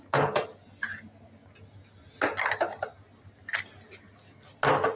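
Bar tools clinking as a cocktail is mixed: a jigger and a cocktail shaker are knocked and set down on the bar. About six sharp clinks with short ringing, three of them louder.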